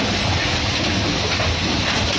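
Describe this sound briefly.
Automatic power-cord plug crimping and insertion machine running: a steady mechanical clatter of rapid clicks from its pneumatic crimping stations and indexing conveyor.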